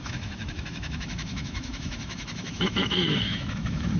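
Springer spaniel panting under a low steady rumble. About two and a half seconds in there is a short pitched sound, the loudest moment.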